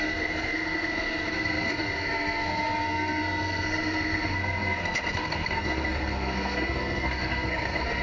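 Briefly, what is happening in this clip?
Race car engine at full throttle, heard from inside the cockpit, its pitch climbing slowly through a long pull in fourth gear.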